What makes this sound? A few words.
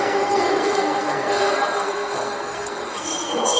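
robot servo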